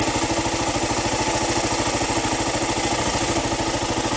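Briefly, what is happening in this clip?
Kawasaki motorcycle engine idling steadily in neutral.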